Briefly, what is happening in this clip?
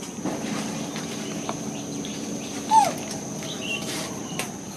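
Short squeak calls of a macaque, each sliding down in pitch.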